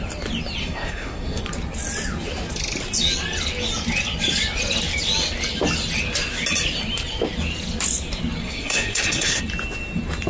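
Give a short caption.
Birds chirping in the background.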